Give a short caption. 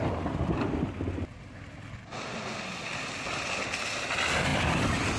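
Toyota Land Cruiser's 4.7-litre V8 engine running on a snowy track, with wind rushing on the microphone.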